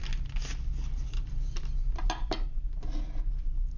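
A few light clicks and knocks of hard objects handled on a desk, two close together about two seconds in and another near the end, over a steady low hum.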